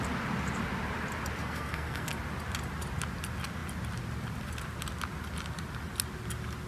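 A cat eating from a small metal bowl: irregular crisp clicks and crunches, several a second, over a steady low background rumble.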